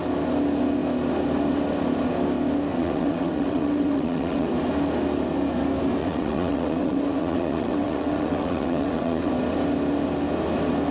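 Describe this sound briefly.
Multiple tie tamper (railway track tamping machine) running at a standstill: a continuous, even machine drone with a steady hum, and no tamping strokes or knocks.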